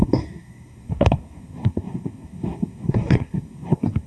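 Close handling noise: soft rustles and sharp short knocks, most likely a phone being held and shifted against a fabric couch, with the two loudest knocks about a second and three seconds in.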